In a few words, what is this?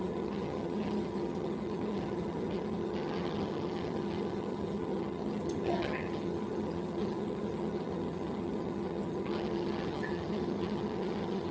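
aquarium filter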